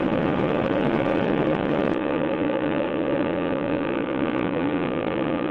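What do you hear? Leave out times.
Cabin noise of a Diamond Eclipse (DA20-C1) light aircraft in flight: its four-cylinder Continental piston engine and propeller running at a steady drone.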